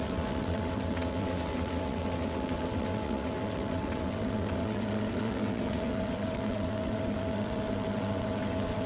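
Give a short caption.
Steady chirring of insects in the riverside vegetation, over a low steady engine hum.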